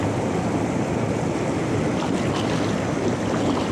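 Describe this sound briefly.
River water rushing over rocky rapids, a steady wash.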